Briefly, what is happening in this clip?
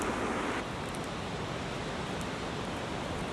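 Swedish fire torch, a split birch log burning from the top, giving a steady rushing of flame with a few faint crackles.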